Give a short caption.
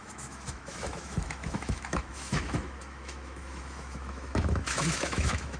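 Cardboard product boxes and plastic packaging being handled and shuffled in an open shipping carton: irregular rustling, scraping and light knocks.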